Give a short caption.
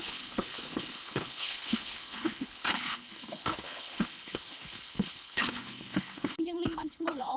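Onions and chili paste sizzling loudly in hot oil in a wok, the hiss slowly fading.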